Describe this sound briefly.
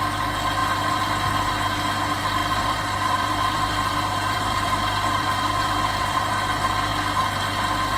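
AEG Lavamat Protex front-loading washing machine on a cold jeans wash, its drum tumbling the laundry: a steady motor hum with a faint constant high tone.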